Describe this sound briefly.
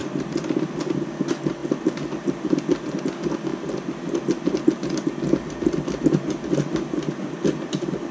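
Hot glue being applied to a small plastic part.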